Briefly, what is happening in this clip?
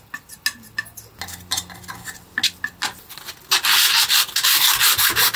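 Dried filler putty on a metal kitchen-scale pan being sanded down by hand.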